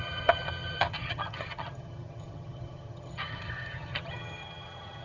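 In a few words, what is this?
photo printer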